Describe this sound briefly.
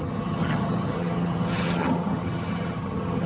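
Excavator diesel engine running steadily, heard from inside the operator's cab.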